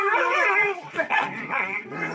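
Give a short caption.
Two dogs play-fighting, a pit bull puppy and a shepherd-type dog, making wavering, drawn-out grumbling and whining 'talking' noises mixed with a few short, sharp yips.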